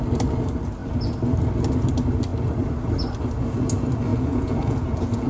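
Oak ember fire crackling, with scattered sharp pops over a steady low rumble.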